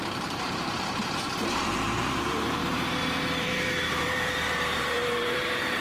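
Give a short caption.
A motor running steadily.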